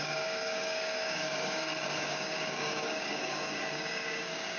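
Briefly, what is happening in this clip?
Electric abrasive belt tube notcher running steadily, its belt grinding a notch into a steel tube, with a constant hum under a harsh high hiss.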